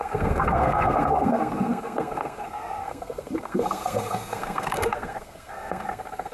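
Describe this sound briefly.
Underwater ambience.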